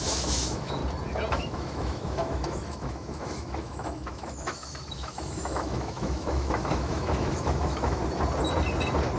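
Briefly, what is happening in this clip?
Steam traction engine under way.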